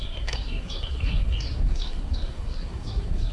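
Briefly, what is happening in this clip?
Wind rumbling and gusting over the microphone.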